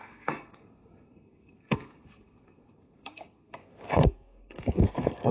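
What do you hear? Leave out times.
A few separate knocks, clinks and rustles from a plate and a food wrapper being handled.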